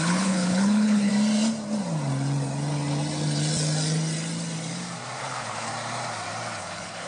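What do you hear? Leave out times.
Nissan Patrol GR off-road engines revving up and down under load as the 4x4s crawl and climb through mud and ruts. The sound comes in several clips that cut abruptly from one to the next.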